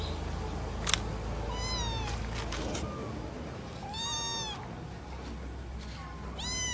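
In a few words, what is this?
kitten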